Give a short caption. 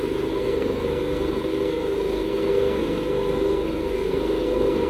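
Soviet IE-9701 bench grinder's single-phase electric motor running free at speed with its 175 mm grinding wheels spinning, a steady hum with a slow, regular pulsing in it. The owner puts this down to slight wheel runout that needs balancing.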